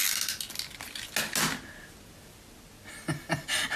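Paper and card being handled and pressed into place by hand: a brief rustle, then a few light clicks and taps about one and a half seconds in and again near the end.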